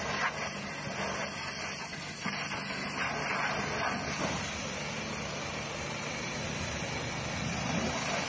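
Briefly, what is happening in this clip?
Pressure washer running steadily, its high-pressure water jet hissing as it blasts the tyre and wheel arch of a pickup truck, over a steady motor hum.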